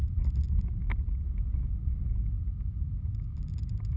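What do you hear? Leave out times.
Car cabin road noise while driving: a steady low rumble of engine and tyres that swells and eases with speed.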